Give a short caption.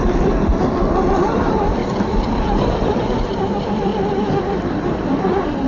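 RC crawler's 540-size 27-turn brushed electric motor and geared drivetrain whining as it drives, the pitch wavering up and down with the throttle.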